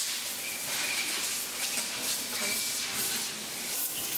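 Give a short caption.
Compressed air hissing from an air blow gun at the open mold of an LSR injection molding machine, blowing the molded silicone seals free, in steady uneven gusts over factory noise.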